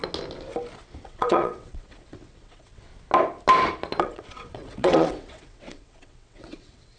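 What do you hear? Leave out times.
A hammer striking a wooden 2x4 tapping block held against the edge of an OSB-topped subfloor panel, knocking the tongue-and-groove joint tight. The blows come in clusters of several quick strikes with pauses between.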